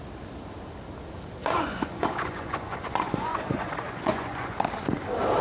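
Tennis ball struck back and forth in a rally: a hushed crowd, then a run of sharp racket hits starting about one and a half seconds in, coming faster near the end, and applause beginning to rise as the point is won.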